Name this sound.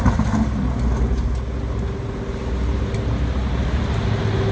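car engine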